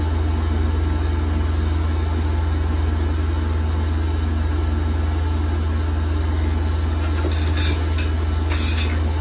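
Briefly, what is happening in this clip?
Pen-style rotary tattoo machine running with a steady low buzz as it works ink into skin.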